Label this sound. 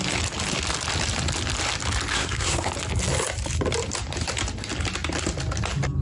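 plastic bag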